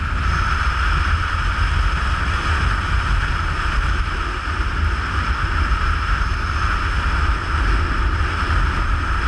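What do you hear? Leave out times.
Steady wind rush buffeting a motorcycle-mounted camera's microphone over a motorcycle engine running at an even cruising speed.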